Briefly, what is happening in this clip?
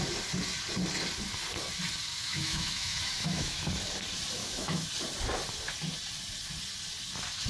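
Onions, tomatoes and ground spices sizzling as they fry in oil in a sauté pan, with a wooden spatula scraping and stirring through the mix.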